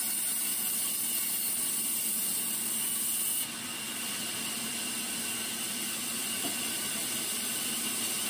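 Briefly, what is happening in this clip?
Steady hissing run of sawmill machinery, with a faint hum and whine held under the noise. Two sharp knocks break through.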